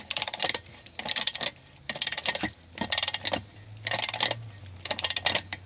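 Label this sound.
ratchet wrench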